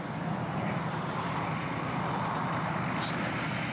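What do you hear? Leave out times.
Cessna 210's single piston engine and propeller running with a steady drone, growing louder as the plane approaches.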